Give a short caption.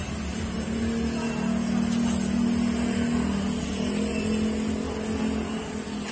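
A motor vehicle engine running steadily.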